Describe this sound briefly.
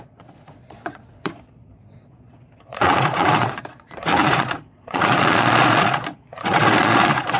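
Electric sewing machine stitching a collar in several separate runs, stopping and starting as the fabric is repositioned.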